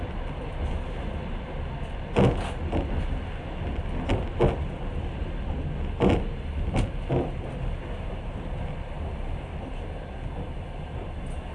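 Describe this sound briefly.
Passenger train running at speed, heard from inside the carriage: a steady rumble of wheels on rails.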